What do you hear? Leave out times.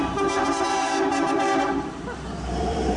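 Vehicle horns on passing tractors tooting.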